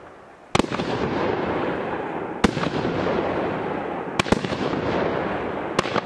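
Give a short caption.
500 g, 26-shot consumer fireworks cake (Tarzan's Fight) firing.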